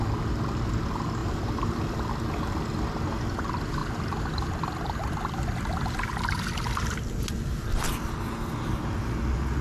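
Steady low rumble of wind on a phone microphone beside a pond. Faint clicking and rustling build from about three and a half seconds in, then a sharp click and a short, louder rustle come about seven and a half seconds in.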